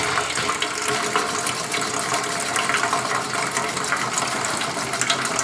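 Cooling water running and splashing through an antique Essex hot air (Stirling) engine's water circuit. Faint irregular ticking comes from the engine turning over.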